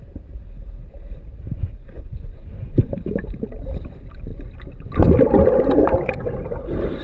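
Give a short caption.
Underwater sound through a submerged camera.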